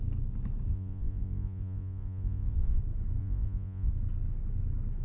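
A sailboat's inboard diesel engine running steadily under way, a constant low drone, with some wind buffeting on the microphone.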